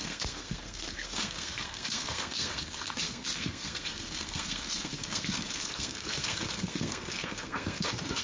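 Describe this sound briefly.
Five-week-old Tamaskan puppies playing on a wooden floor: claws clicking and scrabbling on the boards in quick, irregular ticks.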